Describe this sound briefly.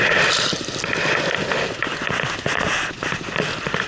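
Baitcasting reel being cranked to bring in a hooked trout.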